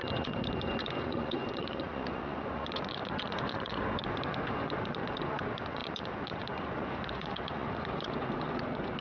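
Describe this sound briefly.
Road and wind noise from riding on a rain-soaked street: a steady rush of tyre spray and wind, dotted with many small sharp ticks of raindrops hitting the camera.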